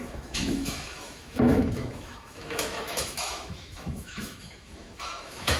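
Several knocks and thumps with soft scuffling between, the sharpest and loudest about one and a half seconds in and another shortly before the end.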